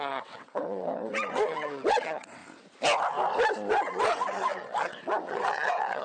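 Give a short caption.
Central Asian Shepherd Dogs (alabai) fighting, with rough snarling and growling broken by barks and yelps. Dense bouts of noise alternate with brief lulls.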